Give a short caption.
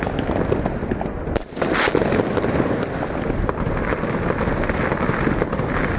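Many fireworks going off at once: a continuous crackling and popping.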